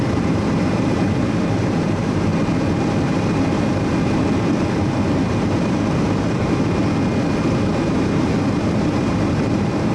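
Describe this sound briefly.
Bell 407 helicopter in steady cruise flight, heard from inside the cabin: a dense, deep rotor and airframe rumble with a constant whine of several high tones from its single Rolls-Royce 250 turboshaft engine, unchanging throughout.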